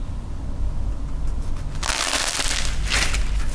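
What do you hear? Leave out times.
Hands squeezing and crushing balls of light plasticine with a dried, painted and glitter-coated shell, the shell cracking and crumbling into flakes with crisp crackling.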